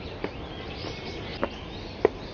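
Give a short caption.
Birds chirping over outdoor ambience.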